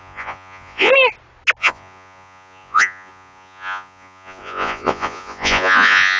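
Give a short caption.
A person making sharp clicking and kissing sounds to get a dog's attention.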